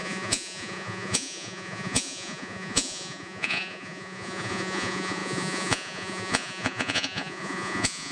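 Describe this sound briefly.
Hand hammer striking a punch driven through a hot titanium bar on an anvil, punching a hole.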